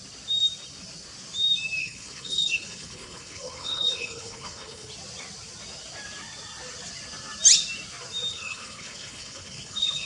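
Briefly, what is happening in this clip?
Bird calls.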